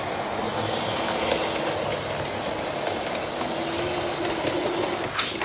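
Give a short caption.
Model railway diesel locomotive and its coaches running along the track.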